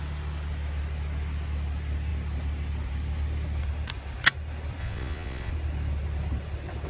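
Jeep driving a trail, heard from inside the cab: a steady low rumble of engine and tyres, with a sharp knock about four seconds in.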